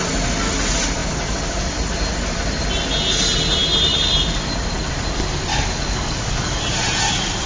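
Honda Shine's single-cylinder four-stroke engine idling steadily while hooked up to an engine carbon-cleaning machine, with three short hisses over the steady rumble.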